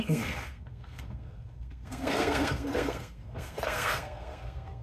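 Hand-tool work on a truck's rear coil-spring suspension: a sharp knock at the start, then two short rasping bursts about two and four seconds in.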